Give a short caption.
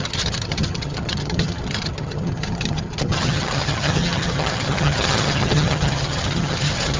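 Heavy thunderstorm rain beating on a car, heard from inside, with thunder rumbling underneath.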